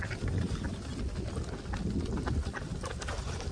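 A flock of mallard ducks feeding on grain scattered on a wooden dock: a few short, scattered quacks and taps of bills pecking at the boards, over a low rumble.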